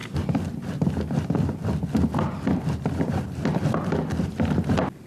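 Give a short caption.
Block of Colby jack cheese grated on a box grater.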